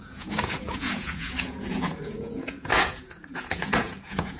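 A cardboard package being handled by hand: faint rustling and scraping, with one sharp tap about three seconds in and a few lighter ticks after it.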